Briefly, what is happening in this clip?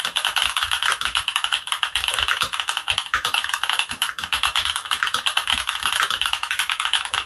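Fast continuous typing on a mechanical keyboard with an aluminium plate, fitted with stock, unlubed 43 Studio Opblack switches.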